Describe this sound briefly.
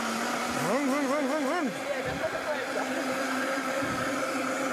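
Countertop blender running, blending a thick pancake batter of oats, banana and almond milk.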